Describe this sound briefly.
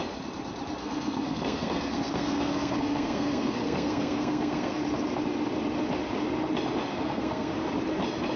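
JNR 113 series electric train passing close by. Its motor whine rises slowly in pitch as it gathers speed, over a steady rumble and the clack of wheels over rail joints.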